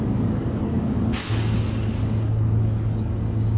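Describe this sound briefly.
Kintetsu 30000 series Vista Car electric train running slowly along the platform as it pulls in, a steady rumble of wheels and traction equipment.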